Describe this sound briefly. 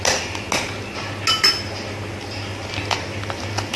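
A metal spoon tapping the shell of a balut (fertilised duck egg) to crack it: about nine sharp taps, some with a brief ring.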